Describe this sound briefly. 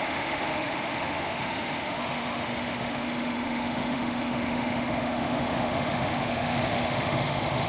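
Small crawler-type combine harvester running steadily as it harvests rice: a steady engine hum over dense, unchanging mechanical noise.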